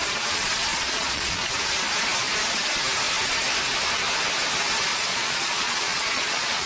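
Violent storm of heavy rain and hail in strong wind, a loud, steady rush of noise with some low rumbling. It cuts off suddenly about six and a half seconds in.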